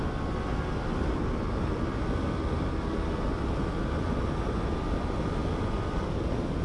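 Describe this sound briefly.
Yamaha R15 V3's single-cylinder engine cruising steadily on the open road, heard from the rider's seat with wind rushing over the microphone. Its pitch drifts slowly up and down with small throttle changes.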